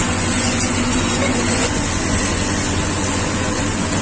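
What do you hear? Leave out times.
Steady sizzling and bubbling of spiral potato twisters deep-frying in oil, over a steady mechanical hum.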